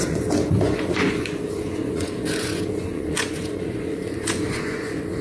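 Cardboard pieces handled and knocked together, loudest about half a second in, followed by a few sharp, isolated ticks as a hot glue gun is worked along the joint; a faint steady hum lies underneath.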